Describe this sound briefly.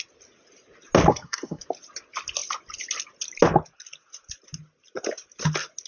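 Axe splitting dry, seasoned logs on a chopping block.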